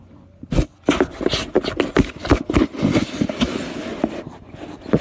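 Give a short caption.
Cat scrabbling and scratching inside a cardboard box.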